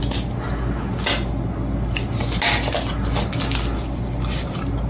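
Knife cutting through a largemouth bass's pin bones and rib cage during filleting, giving a few faint sharp clicks and crunches, the loudest about two and a half seconds in, over a low steady hum.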